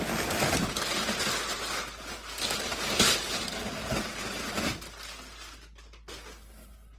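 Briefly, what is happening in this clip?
Large cardboard shipping box being opened by hand: a few sharp knocks and scrapes of cardboard.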